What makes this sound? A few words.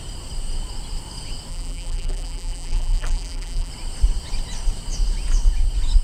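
insects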